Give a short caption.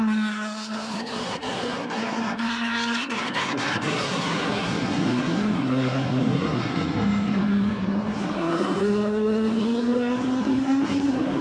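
GT3 race cars, among them the Audi R8 LMS EVO II with its V10, running hard through a corner. The engine note climbs and drops back several times as the cars accelerate and upshift, and it falls away on the braking and downshift phases.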